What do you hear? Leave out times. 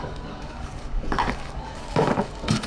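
Gloved hands handling small kimbap rolls on a wooden board: a handful of sharp knocks and taps against the wood.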